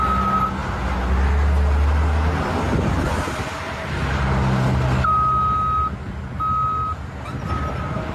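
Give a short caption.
Caterpillar 950K wheel loader's diesel engine running and swelling louder under throttle as it works.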